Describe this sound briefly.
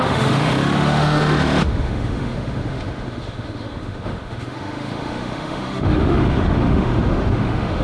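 Motorcycle engine running as it is ridden, over a steady low rumble.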